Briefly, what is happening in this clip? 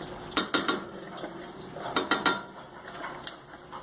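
Knocks and clinks from an aluminium saucepan on a gas stove as condensed milk is squeezed in from a carton and stirred with a spatula.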